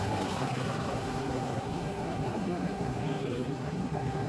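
Steady background rumble of road traffic and engines, with no distinct sound from the lens fitting.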